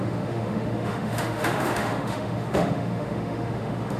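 Pink hard-plastic toy projector lamp being handled and set down on a table: a few light plastic clicks and knocks, the sharpest a little under three seconds in.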